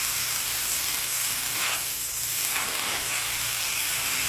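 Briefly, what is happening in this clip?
Pressure washer spraying a jet of water onto paving.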